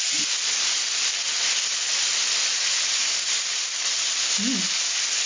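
Pieces of beef steak searing on a hot electric teppanyaki flat griddle: a steady sizzle.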